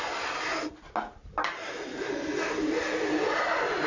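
Stanley No. 4½ hand plane shaving the edge of a cedar board. One stroke ends about half a second in, followed by a short break with a light knock, then a long, even full-length stroke. It cuts all the way along because its short sole rides down into the board's concave middle.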